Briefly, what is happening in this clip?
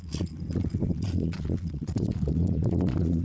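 Wind buffeting a phone microphone outdoors, an uneven low rumble, with scattered thumps of footsteps through grass.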